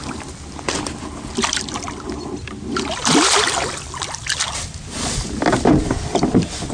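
A hooked catfish thrashing at the surface beside a kayak while it is being landed: irregular splashes, the loudest about three and a half seconds in.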